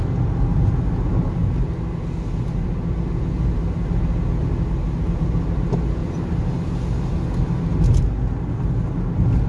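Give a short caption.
Steady low rumble of a car's tyre, road and engine noise heard inside the cabin at motorway speed.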